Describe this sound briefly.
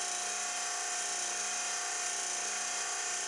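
A fluid pump runs steadily, pushing fuel oil used as flushing liquid through a fine filter and a hose into the engine's crankshaft journals and oil galleries. It makes a constant whine with a regular pulsing hum beneath it.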